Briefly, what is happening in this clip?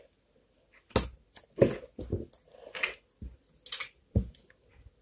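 Slime being stretched, squeezed and pressed by hand, giving faint, irregular wet clicks and pops.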